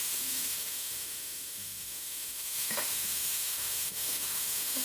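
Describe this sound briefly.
Sliced string beans sizzling in hot oil in a wok, stirred and tossed with a spatula that now and then scrapes against the pan.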